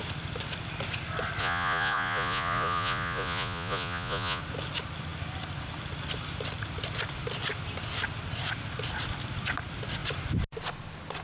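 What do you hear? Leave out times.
Knife slicing a banana flower: a run of short, crisp cuts as thin slices of the heart are shaved off into a basin of water.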